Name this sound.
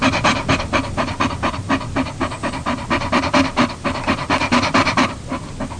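dog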